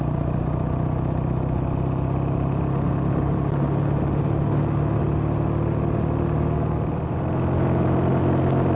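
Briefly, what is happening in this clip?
BSA A65's 650 cc parallel-twin engine running under way.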